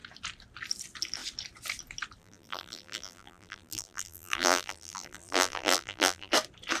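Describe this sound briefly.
Close-miked eating: wet chewing and crunching with a dense run of quick mouth clicks, from mouthfuls of braised pork leg and a crisp raw green vegetable dipped in chili sauce.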